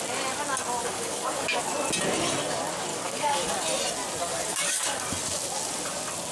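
Korean seafood pancake (buchimgae) sizzling steadily in oil on a flat griddle. Several sharp clicks and scrapes of metal tongs on the griddle plate come through the sizzle.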